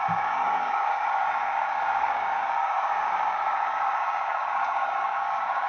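Sound-fitted OO gauge model of a Class 158 diesel multiple unit playing its recorded diesel engine sound through its small speaker: a steady drone that does not change. A brief low thud comes about a third of a second in.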